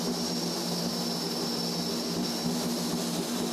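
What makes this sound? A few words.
machinery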